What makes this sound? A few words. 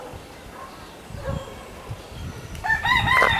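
rooster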